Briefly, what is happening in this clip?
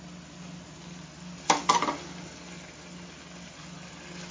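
Tomato stew base sizzling in a frying pan over a steady low hum.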